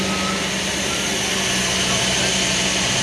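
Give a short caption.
Kobelco SK200 hydraulic excavator's diesel engine running steadily under load as the machine digs and swings.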